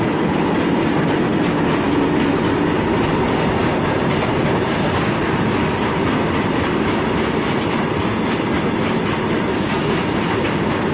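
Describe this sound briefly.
Open freight wagons of a long train rolling past at speed: a steady rumble and clatter of steel wheels on the rails, with a faint thin whine held throughout.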